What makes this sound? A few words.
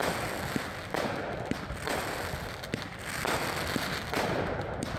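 firework cake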